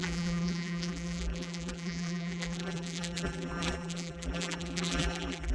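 Plastic garbage bags rustling and crinkling as gloved hands rummage through them, with louder crinkles in the second half. A steady low hum runs underneath and fades out about four and a half seconds in.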